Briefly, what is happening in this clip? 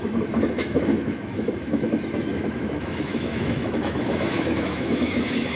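Indian Railways express passenger coaches rolling past close by, a steady rumble with wheels clattering over the rail joints.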